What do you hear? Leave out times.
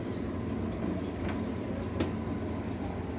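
Fish tank air bubbles and water bubbling and splashing steadily, over a steady low hum of the tank equipment.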